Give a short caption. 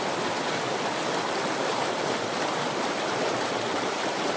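Steady rushing, splashing water, as from waterslides and a pool.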